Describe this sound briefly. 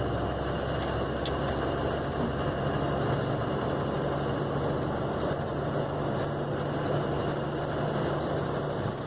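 Steady engine drone and road noise heard from inside the cab of a vehicle cruising on a highway.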